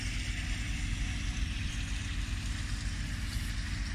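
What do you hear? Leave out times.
An engine running steadily at a constant speed: a low rumble with a faint steady hum.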